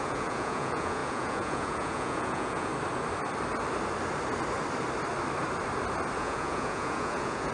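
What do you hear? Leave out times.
Waterfall pouring over a rock ledge into a pool, a steady, unbroken rush of falling water.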